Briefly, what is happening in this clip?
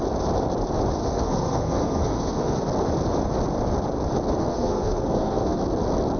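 Ocean surf rushing steadily, with wind noise on the microphone.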